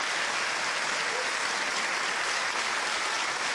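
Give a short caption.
Legislators in the chamber applauding, a steady wall of clapping.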